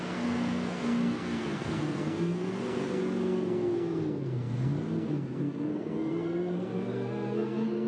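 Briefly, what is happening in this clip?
Chevrolet Camaro SS race car's V8 engine running loud.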